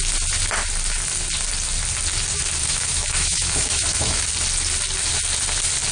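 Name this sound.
frying vegetables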